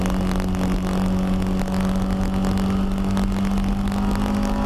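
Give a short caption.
Honda K20 inline-four in a Toyota MR2 Spyder race car pulling hard under acceleration, heard from inside the cabin. The engine note climbs.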